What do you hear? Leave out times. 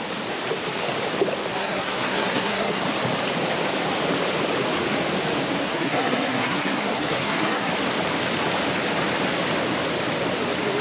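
Shallow rocky stream rushing and splashing over boulders in small cascades: a steady, even rush of water.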